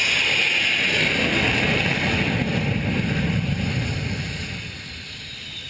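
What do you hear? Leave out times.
Jet aircraft passing.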